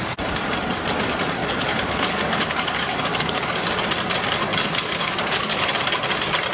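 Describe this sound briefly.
Wooden roller coaster train running along its track, a loud continuous rumble and clatter.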